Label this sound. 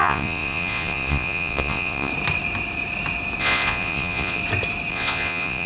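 cat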